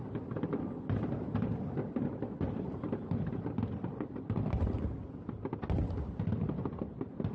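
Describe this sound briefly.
Aerial fireworks shells bursting in rapid succession: a dense, unbroken run of booms and crackling, with several louder bangs standing out.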